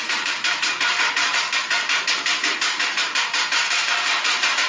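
Improvised street drum kit of metal pots, pans and bowls beaten in a fast, steady rhythm, about five or six bright metallic hits a second.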